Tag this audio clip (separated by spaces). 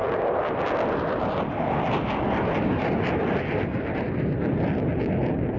aircraft aviation F16 fighter jet military plane